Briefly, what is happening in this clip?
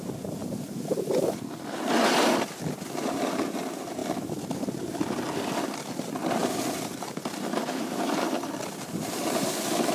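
Sliding down a ski run: a steady rushing hiss of the skis scraping over snow, mixed with wind buffeting the microphone.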